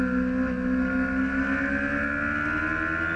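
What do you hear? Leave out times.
Sport motorcycle engine at racing speed on track, its pitch rising and falling as it accelerates and slows through corners.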